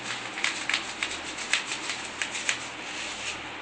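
Sesame seeds being scooped and handled by hand: a run of small, irregular ticks and rustles.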